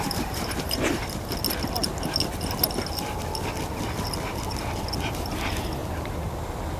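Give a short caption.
A husky digging in grassy soil with its front paws.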